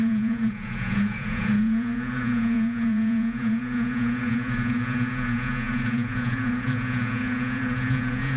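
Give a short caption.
Citroën C2 R2 rally car's 1.6-litre four-cylinder engine driven hard on a snowy road.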